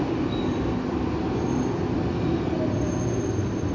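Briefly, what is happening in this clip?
A Berlin U-Bahn train on line U7 pulls into an underground station platform, slowing to a stop with a steady rumble of wheels on rails.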